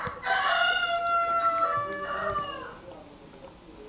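An animal's single long pitched call, about two and a half seconds long, held nearly level and dropping in pitch at its end.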